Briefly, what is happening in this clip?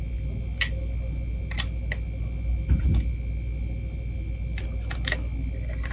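Scattered small clicks and taps from plastic and cardboard bobblehead packaging being handled, about ten in all.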